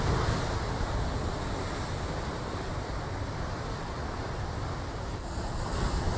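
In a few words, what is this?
ocean waves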